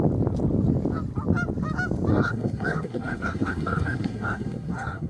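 Canada geese honking: a rapid run of repeated calls, several a second, starting about half a second in, over a steady low rumble.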